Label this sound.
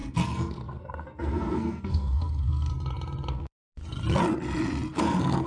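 lion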